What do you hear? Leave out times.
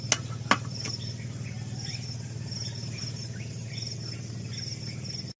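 Crickets chirping in a steady pulsing trill over a low hum.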